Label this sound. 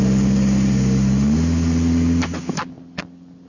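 engine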